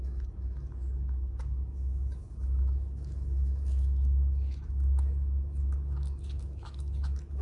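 A baby macaque biting into and chewing soft orange fruit, with irregular smacking and crunching clicks, over a low rumble that swells and fades.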